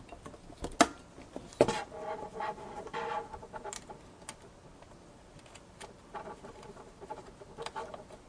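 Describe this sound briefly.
Small metal clicks and taps as nuts are threaded by hand onto standoffs through a CPU cooler's steel mounting bracket on the back of a motherboard.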